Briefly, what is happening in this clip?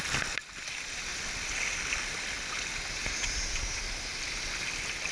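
River rapids rushing and splashing around an inner tube, heard from an action camera at water level. A few sudden sharp knocks cut through the water noise.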